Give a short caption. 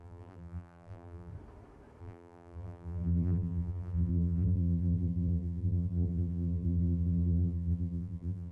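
Wind buffeting the camcorder microphone: a loud low rumble that rises and falls in gusts.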